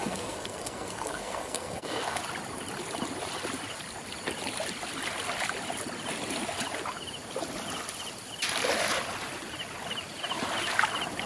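Sloshing and splashing of someone wading through shallow water, with an insect calling in regular short pulses from about one and a half seconds in. Near the end there is a single sharp, loud sound as the cast net is thrown.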